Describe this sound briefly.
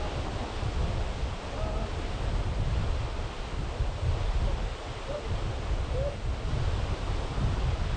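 Small waterfall pouring into a shallow rock pool: a steady, dense rush of falling and splashing water.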